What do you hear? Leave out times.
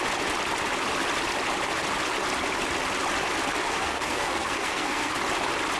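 Small mountain stream splashing and trickling over rocks in small cascades, a steady, unbroken sound of running water.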